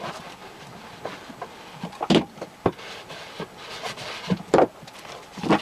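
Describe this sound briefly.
Handling sounds of a round chipboard disc and a metal bolt: irregular knocks, clicks and scrapes as the disc is turned and worked by hand.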